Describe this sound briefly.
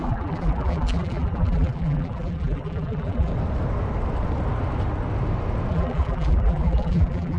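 Street traffic and road noise picked up by a bicycle-mounted GoPro Hero8 while riding: a steady rumble of wind on the microphone, passing cars, and scattered light clicks.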